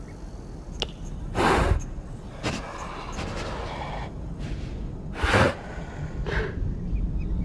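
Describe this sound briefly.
Gorilla huffing.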